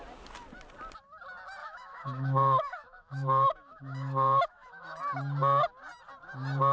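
A flock of Canada geese honking, many calls overlapping, with five loud, evenly spaced two-note honks close by from about two seconds in.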